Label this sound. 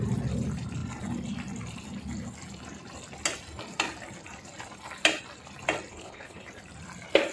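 simmering curry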